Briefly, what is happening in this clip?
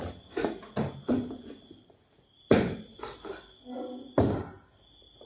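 Large cardboard carton being handled and opened by hand: a string of sharp knocks and thumps on the cardboard.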